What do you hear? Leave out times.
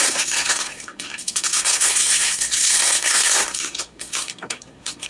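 Foil wrappers of Bowman baseball card packs crinkling and tearing as the packs are handled and ripped open, along with the rustle of the cardboard box.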